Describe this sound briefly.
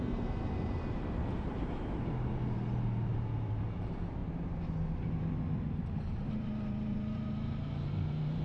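Motorcycle engine heard from on board while riding.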